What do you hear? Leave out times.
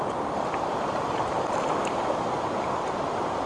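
Steady rush of a small rocky mountain stream flowing over stones.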